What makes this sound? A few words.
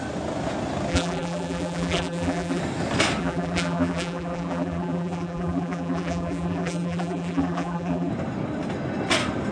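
train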